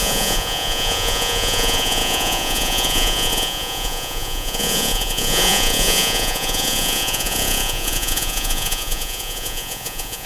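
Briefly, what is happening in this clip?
Dirt bike engine being ridden over gravel, its pitch rising and falling as the throttle is opened and closed, through a helmet-mounted microphone.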